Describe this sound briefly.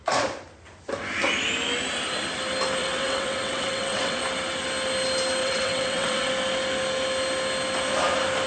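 A thump.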